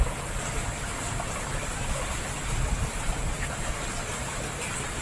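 Steady outdoor background of a small creek running, with a low rumble underneath and a thin, steady high tone.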